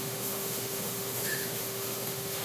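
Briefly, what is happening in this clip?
Nopal cactus paddles sizzling on a restaurant flat-top griddle and charbroiler, a steady frying hiss over a constant kitchen hum.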